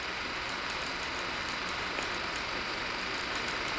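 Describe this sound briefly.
Steady hiss with a low hum and faint irregular crackling ticks: the background noise of an old film soundtrack, slowly growing louder.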